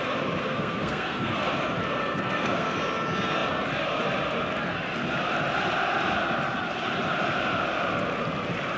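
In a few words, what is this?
stadium ambience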